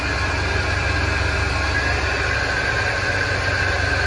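Steady low machinery hum with a faint, even high whine above it.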